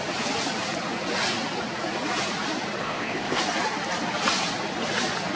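Steady outdoor hiss that swells and fades in soft surges about once a second, with no clear single source.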